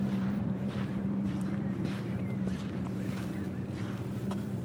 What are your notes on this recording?
Weird interference with my recording - not sure how this happened.. this recording was made as I moved around the park spaced out trying to work out where it was coming from MKH 416, Custom Preamps, H4n